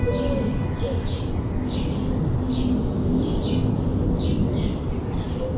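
Bird calls: short high chirps repeating about twice a second, with some lower calls in the middle.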